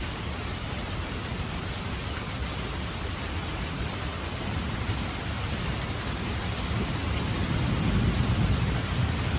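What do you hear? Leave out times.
Steady rain falling on a translucent canopy roof and dripping from its edge, an even hiss.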